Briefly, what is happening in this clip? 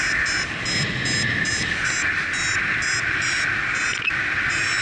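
Wind rushing over the microphone in flight under a paraglider.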